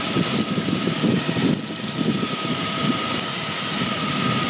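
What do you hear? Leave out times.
Wind rushing over a phone's microphone on a fast downhill bicycle descent.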